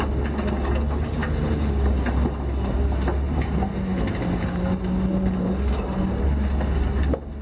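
JCB 210 excavator heard from inside its cab: the diesel engine runs steadily with a hydraulic whine that shifts in pitch as the boom and bucket move. Scattered clanks and rattles of the machine come through on top.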